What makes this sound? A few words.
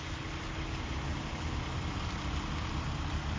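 vehicle engine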